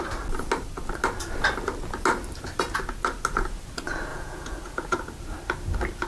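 Irregular small clicks and scrapes of a hand screwdriver turning the mounting screws of a photocell's cover plate into an outlet box, with the plate and screws being handled.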